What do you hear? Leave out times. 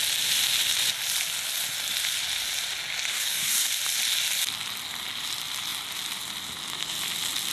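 Chicken neck meat sizzling in melted butter in a cast iron pan over a wood fire.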